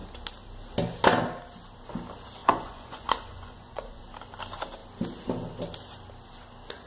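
Scissors snipping a strip of paper, with the paper rustling against a cardboard box as it is handled: a scattering of short, separate snips and rustles.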